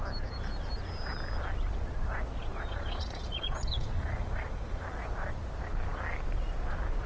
Siaudiniai, Lithuania, tractor and landscape
5 May 2012, 16:30